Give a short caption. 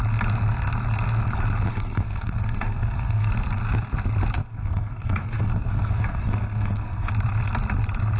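Steady rumble of wind and rolling noise on an action camera's microphone while riding a mountain bike along a rough dirt track, with scattered clicks and rattles from the bumps.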